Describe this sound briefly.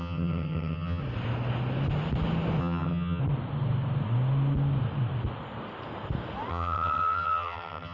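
Jet ski engine running, its pitch dipping and coming back up several times as the throttle changes, over surf and wind noise.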